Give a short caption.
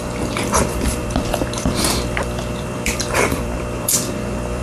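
Close-up eating sounds: irregular wet chewing, smacking and sucking noises, with a few small sharp clicks.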